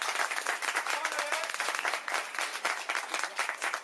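Spectators clapping and applauding, a dense run of quick claps.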